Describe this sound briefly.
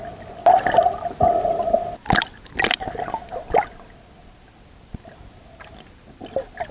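Muffled underwater sound picked up through an action camera's waterproof case: water gurgling and sloshing in irregular swells.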